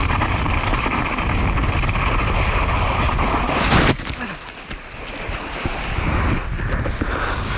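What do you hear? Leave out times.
Wind rushing over a GoPro Hero 9 helmet camera's microphone while a mountain bike rattles downhill over loose rocky ground at speed.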